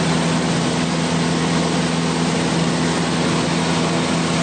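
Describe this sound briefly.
Light plane's engine and propeller heard from inside the cabin: a loud, steady drone with a noisy rush.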